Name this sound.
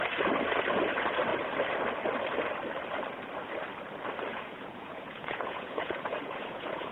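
water splashing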